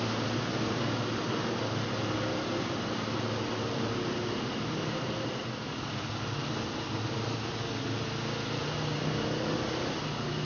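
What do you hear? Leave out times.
Off-road motorcycle engine running steadily at an even speed while riding through a tunnel, with tyre and wind noise underneath.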